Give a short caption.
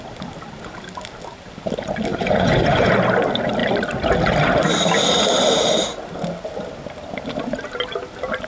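A scuba diver breathing through a regulator.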